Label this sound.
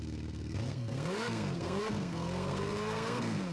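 motorcycle engine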